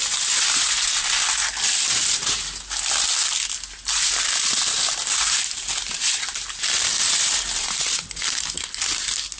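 Plastic packaging crinkling steadily as it is handled, in long stretches broken by a few brief lulls.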